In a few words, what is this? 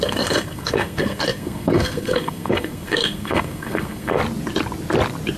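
drinking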